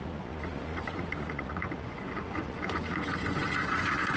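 Grey plastic bulkhead nut being spun by hand onto a threaded plastic bulkhead fitting: a run of small clicks and scraping from the plastic threads and gloves, growing into a denser rasp in the second half. A steady low rumble runs underneath.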